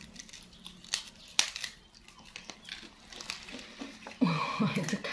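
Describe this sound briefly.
Crinkling and crackling, with scattered sharp crackles.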